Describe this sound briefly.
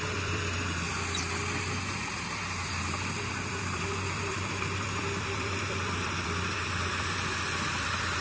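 Komatsu D31P bulldozer's diesel engine running under load, a steady low drone with a higher-pitched noise that rises and falls several times as the dozer works.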